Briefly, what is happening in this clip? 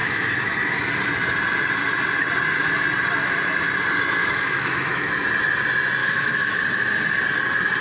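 A steady engine drone with a hiss over it, unbroken and even in level throughout.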